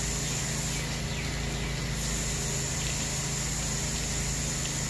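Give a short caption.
Pressure washer running steadily, its motor and pump droning under the constant hiss of the high-pressure water jet spraying house siding.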